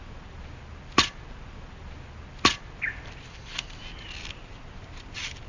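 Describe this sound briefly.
Machete striking a green bamboo pole.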